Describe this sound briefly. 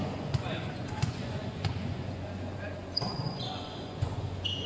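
A volleyball being struck and bouncing on a hard court: scattered sharp slaps.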